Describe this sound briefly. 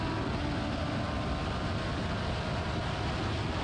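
Race car engine running hard through its gears. The pitch climbs steadily and drops back at each upshift.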